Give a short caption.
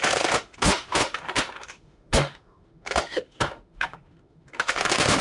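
A deck of tarot cards being shuffled by hand.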